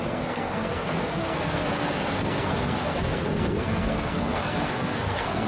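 Steady wash of choppy sea water lapping around rocks, with some wind noise on the microphone.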